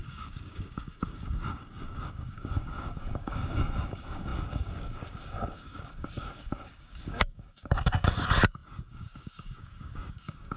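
Footsteps crunching and shuffling through deep dry fallen beech leaves as a person and a dog move along a scent trail, uneven and irregular. A brief loud rustle lasts under a second about two-thirds of the way through.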